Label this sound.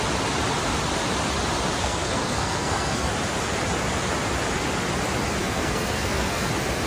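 river rapids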